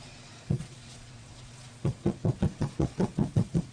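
A plastic soap mold knocked down on the tabletop: one knock, then about two seconds in a quick run of about a dozen knocks, roughly five a second, settling the freshly poured soap batter.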